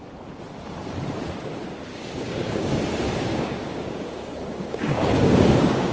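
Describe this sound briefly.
Ocean surf breaking on a sandy beach, fading in from near silence and building.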